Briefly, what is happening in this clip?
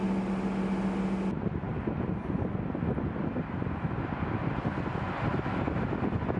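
A Rhine car ferry's engines running with a steady drone as it churns through the water, mixed with wind noise on the microphone.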